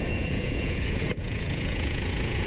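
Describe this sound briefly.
Racing go-kart engine running hard at speed, its pitch rising and falling with the throttle, mixed with loud wind rush on the onboard camera microphone; another kart runs close ahead.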